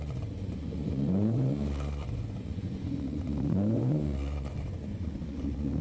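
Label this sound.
car engine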